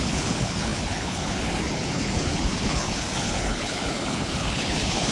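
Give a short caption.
Baltic Sea surf washing steadily onto a sandy beach, with some wind on the microphone.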